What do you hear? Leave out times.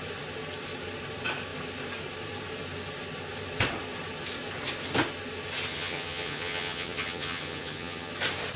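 Food deep-frying in a pot of hot oil: a steady bubbling sizzle broken by occasional sharp pops.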